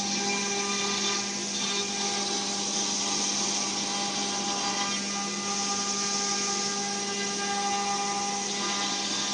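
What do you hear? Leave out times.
CNC router spindle running with a steady hum and whine while its small bit cuts a wooden board. The cutting noise grows louder and harsher from a little past the two-thirds mark.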